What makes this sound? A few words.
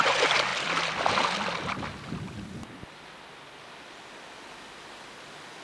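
water splash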